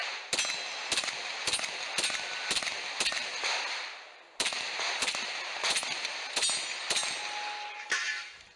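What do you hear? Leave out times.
Semi-automatic gunfire from a USPSA stage run: strings of fast shots, with steel targets clanging and ringing on hits.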